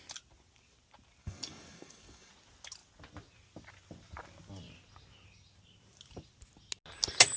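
Soft footsteps with small knocks and rustles of someone moving through a cluttered room. Near the end come several louder, sharp crunching clicks.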